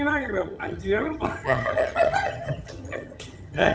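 People talking and chuckling together, with bits of laughter among the voices.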